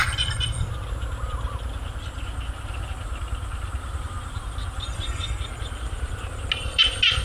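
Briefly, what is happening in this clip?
Small frogs (khiat) and frogs calling.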